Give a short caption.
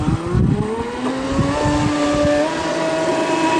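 Radio-controlled speedboat's motor whining at speed.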